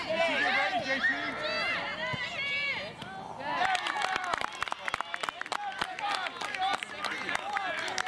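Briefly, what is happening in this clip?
Many voices calling and shouting across an outdoor soccer field, with no clear words: young players and sideline spectators during play.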